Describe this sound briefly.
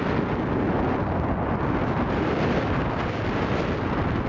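Heavy wind rushing and buffeting against the microphone of a camera in flight, a loud steady roar with no engine tone in it.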